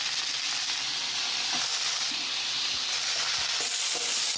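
Raw chicken pieces sizzling in hot mustard oil with browned onions in a kadhai, stirred with a steel ladle that knocks against the pan a few times.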